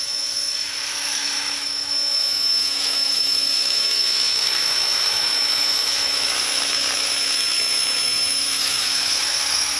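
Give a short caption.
Align T-Rex 600 ESP electric RC helicopter hovering and flying: a steady, high-pitched motor-and-gear whine over the rushing of the rotor blades.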